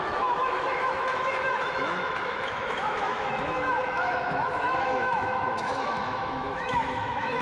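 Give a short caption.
A basketball bouncing on a hardwood court, with players' and coaches' shouts echoing in a large, sparsely filled sports hall.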